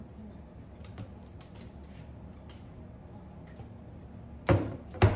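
Light clicking and handling sounds, then two loud sharp knocks about half a second apart near the end, like a hard object or door striking in a kitchen.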